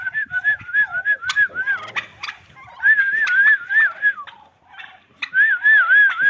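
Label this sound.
puppy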